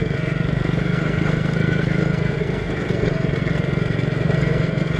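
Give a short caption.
Quarter midget race car's small single-cylinder engine running steadily at speed on the track, heard from an onboard camera mounted on the car, with a pitch that holds fairly even and rises and falls a little. Wind and tyre noise run underneath.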